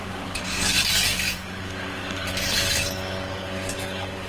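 Two short bursts of rustling, crinkly handling noise as a bouquet of flowers is set down at a gravestone, over a steady low hum.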